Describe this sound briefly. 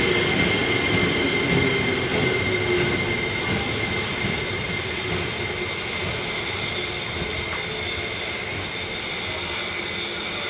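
JR Musashino Line electric commuter train braking into the station. Its running whine falls steadily in pitch as it slows.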